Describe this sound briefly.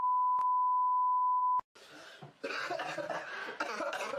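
An editor's censor bleep.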